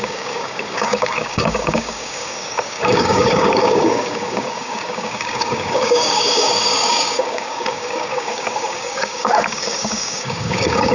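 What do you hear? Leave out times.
Scuba regulator breathing heard underwater through a camera housing: a hissing inhale through the regulator.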